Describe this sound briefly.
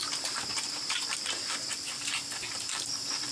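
People eating with their hands: chewing, lip-smacking and small clicks of fingers, bones and dishes, coming irregularly throughout, over a steady high-pitched hum in the background.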